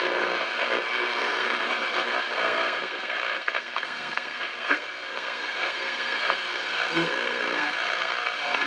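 Five-tube Hallicrafters S-38D shortwave receiver being tuned across the band: its speaker gives a continuous mix of static, steady whistling tones and garbled fragments of broadcast audio as the dial passes between stations.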